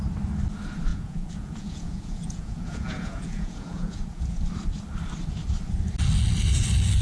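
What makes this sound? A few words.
aerosol spray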